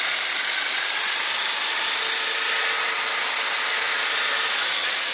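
Spark-ignition engine of a biomass-gasifier generator set, fuelled by producer gas, running steadily. Its sound is a loud, even rush without a clear beat.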